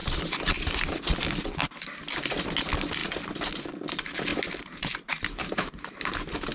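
2015 13-inch MacBook Pro Retina battery cells being pried and lifted off the glue that holds them to the case: irregular crackling and peeling of adhesive with small clicks and scrapes, and one sharp click about one and a half seconds in.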